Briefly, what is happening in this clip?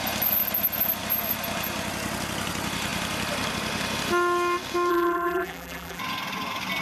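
Ride-on scale diesel locomotive's engine running steadily.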